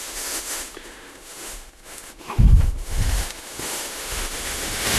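Clear plastic bag wrapping crinkling as it is pulled off and around a heavy machine, with a dull thump about two and a half seconds in as the unit is handled.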